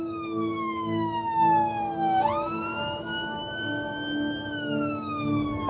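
Ambulance siren wailing over a steady low hum. Its pitch falls slowly, jumps back up about two and a half seconds in, climbs gently, then falls again near the end.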